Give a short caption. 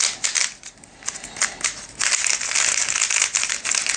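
Moyu YS3 M 3x3 speed cube being turned rapidly by hand.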